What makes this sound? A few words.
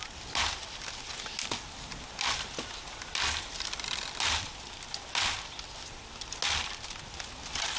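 wood chopping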